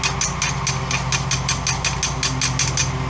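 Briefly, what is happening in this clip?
A steady low motor drone runs throughout.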